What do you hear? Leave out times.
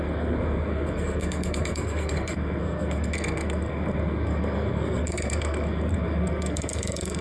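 Bamboo calligraphy pen (qalam) scratching on paper as it draws ink strokes.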